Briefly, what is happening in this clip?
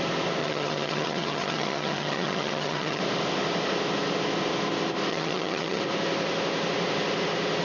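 Mark VII Aquajet GT-98 touchless car wash machine running steadily: a constant rushing noise with a steady motor whine underneath.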